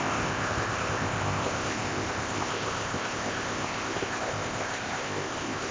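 River water rushing steadily over rocks in shallow rapids, an even noise with no breaks.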